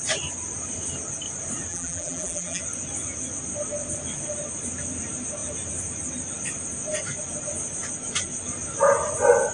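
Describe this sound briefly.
A steady high-pitched chirring, as of insects, over quiet room sound, with a few soft clicks and rustles of hands handling silk fabric and several brief faint sounds.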